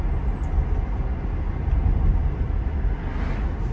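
Steady low tyre and road rumble heard inside the cabin of a moving Tesla electric car.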